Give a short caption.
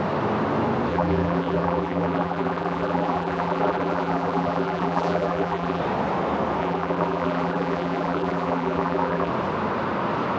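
Steady road traffic noise, with a car idling close by.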